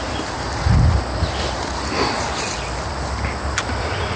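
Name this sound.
outdoor ambience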